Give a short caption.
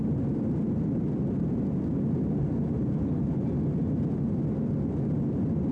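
Steady engine and airflow noise of a jet airliner in flight, heard from inside the passenger cabin as an unchanging low rumble.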